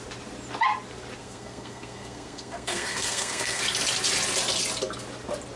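Kitchen tap running for about two seconds, starting about three seconds in and then shut off. A short, sharp sound comes about a second in.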